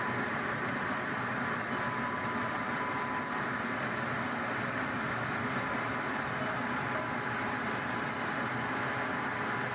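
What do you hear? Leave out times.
Two trains running side by side at speed, heard from the open door of a moving coach: a steady rush of wheels on rail and wind, with an electric locomotive and its coaches passing on the adjacent track.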